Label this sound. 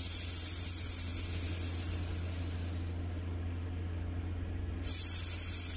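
shushing voice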